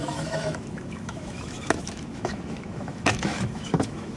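Water lapping against the hull of a small fishing boat adrift on the current, with a few sharp knocks, about three, from the boat or tackle.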